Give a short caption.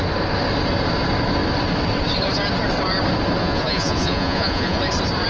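Steady road and engine noise heard inside a moving car at highway speed.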